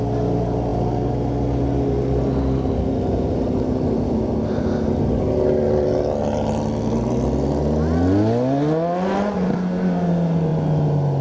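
Motorcycle engine heard from the rider's own bike, running steadily at a low cruising pitch. About seven and a half seconds in it revs up in a quick rising sweep, then the pitch drops and sinks slowly as the throttle eases off.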